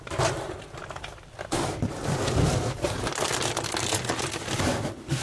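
Crinkling and scraping of a foam insulation sheet being handled and pressed into place inside a cabinet against the hull, in irregular bursts.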